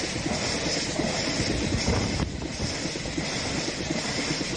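Train of Taki 1000 gasoline tank wagons rolling past close by: a steady rumble of wheels on rails with a fast clatter over the joints, and a high hiss that pulses about twice a second.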